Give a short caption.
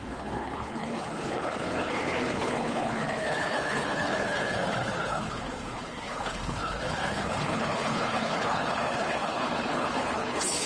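Diesel wheel loader working with a snowplow.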